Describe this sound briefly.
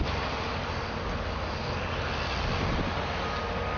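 Tracked bulldozer's diesel engine running steadily as it works sand, with a faint steady whine over the engine noise.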